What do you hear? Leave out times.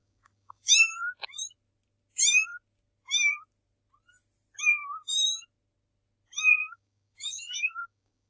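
Young kittens mewing.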